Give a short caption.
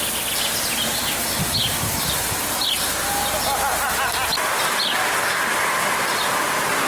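Small birds chirping in short high calls again and again.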